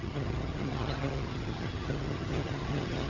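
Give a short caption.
New York City subway train rumbling along the tracks, growing steadily louder as it approaches.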